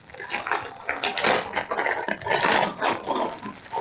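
Plastic packaging crinkling and rustling in irregular bursts as hands open and pull at a wrapped pair of new workout pants.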